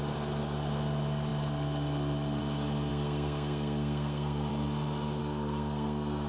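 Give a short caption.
Outboard motor on a small open boat running steadily at speed, with wind and rushing water.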